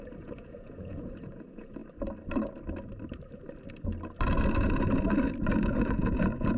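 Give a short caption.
Muffled underwater sound picked up by a submerged camera: a low rumble of moving water with scattered crackles and clicks.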